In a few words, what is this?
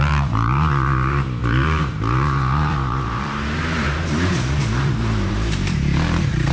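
dirt bike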